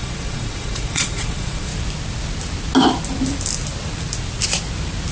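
Scissors snipping the plastic tip off a slime-filled piping bag: a short snip about a second in and a louder one about three seconds in, followed by a few faint ticks.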